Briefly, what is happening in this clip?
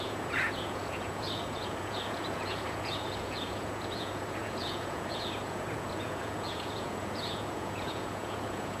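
Small birds chirping in many short, high, falling calls over a steady outdoor background, with two sharp clicks.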